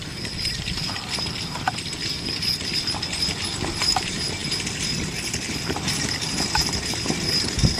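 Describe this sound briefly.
Horse's hooves clip-clopping on a paved road as it pulls a buggy, growing louder as it comes closer.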